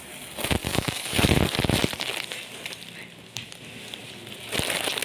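Clear plastic glove crinkling and crackling as the gloved hand handles the camera close to its microphone, in two bouts: one about half a second in and another near the end.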